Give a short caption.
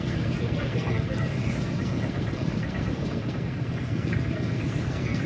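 A steady low rumble with small birds chirping now and then over it.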